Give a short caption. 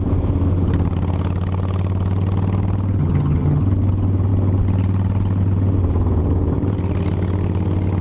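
Motorcycle engine running steadily at cruising speed, heard from the rider's seat.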